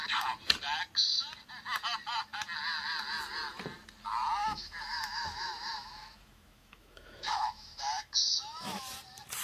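Talking wooden Diesel 10 toy engine playing its recorded voice through its small built-in speaker after its button is pressed, thin and tinny with no low end. One long stretch of about seven seconds, then a short pause and a shorter second stretch.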